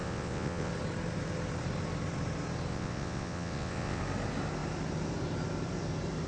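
Engine idling steadily, a low even hum under a continuous noise.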